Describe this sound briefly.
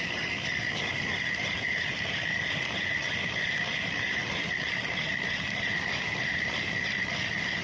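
Steady high-pitched insect buzz over a faint hiss of wind and water.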